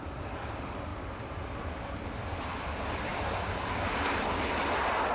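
Boeing 737's CFM56-7B jet engines roaring during the landing roll after touchdown, the roar growing steadily louder.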